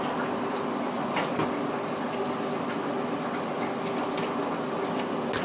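A few light clicks and taps of metal utensils against an enameled cast iron Dutch oven while cornbread is cut and lifted out, the sharpest click near the end, over a steady low hum.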